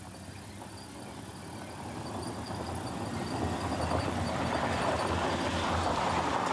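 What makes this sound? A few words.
truck engine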